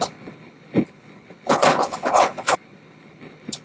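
Light clicks and clatter of an iPhone and a test screen being handled and set down on a workbench. The sounds come as a quick cluster of taps about two seconds in, with a few single clicks before and after.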